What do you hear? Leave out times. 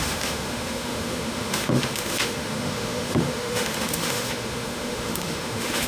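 Light, irregular clicks and plastic-bag rustling as .22 Long Rifle cartridges are taken from a zip bag and pushed one at a time into the nine-shot cylinder of a Taurus Tracker revolver.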